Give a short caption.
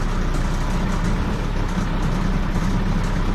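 Scania CN94UB OmniCity city bus standing with its engine idling steadily, with a few short hisses of compressed air from its air system.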